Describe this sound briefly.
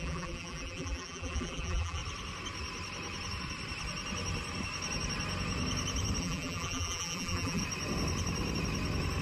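Case IH JX95 tractor's diesel engine running as the tractor drives, with a steady high-pitched whine over the engine rumble.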